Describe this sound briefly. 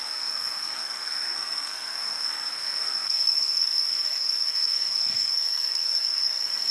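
Insects singing in a forest.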